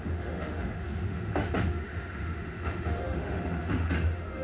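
Kintetsu Urban Liner limited express heard from the driver's cab as it runs into a station: a steady low rumble, with paired clacks of the wheels over rail joints about every two seconds.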